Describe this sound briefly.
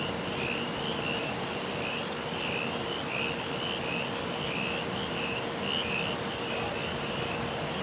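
Night chorus.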